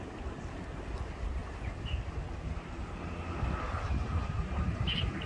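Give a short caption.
Outdoor coastal ambience: wind rumbling on the microphone throughout.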